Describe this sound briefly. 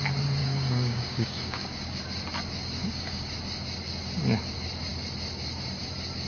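A few sharp plastic clicks and knocks from a 3D-printed battery adapter being handled and fitted onto a Parkside 20V battery pack.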